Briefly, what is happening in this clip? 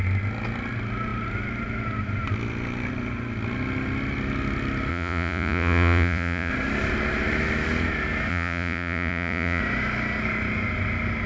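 Off-road vehicle engine running steadily while driving on a dirt trail.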